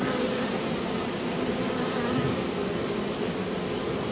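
A honey bee colony buzzing in a steady, even hum, the bees stirred up as their comb is cut out of the wall cavity they nest in. A steady high-pitched tone sounds over it.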